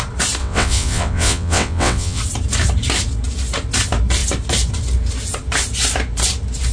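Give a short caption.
A deck of oracle cards being shuffled by hand.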